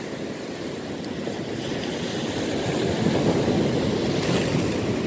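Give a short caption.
Sea surf breaking and washing against shoreline rocks, a steady rush that swells louder several times as bigger waves come in.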